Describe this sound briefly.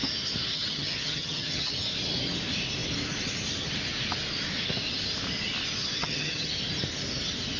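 Steady, dense chirping and twittering of many small birds together.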